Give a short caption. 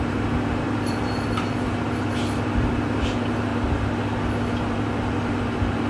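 Steady whirring of an electric motor with rushing air and a constant low hum, unchanging throughout, with a few faint ticks.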